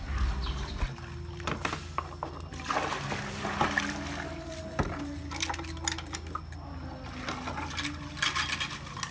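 Distilled water poured from a glass into a small plastic cup of dry soil, then a plastic spoon stirring the wet soil, scraping and clicking against the cup.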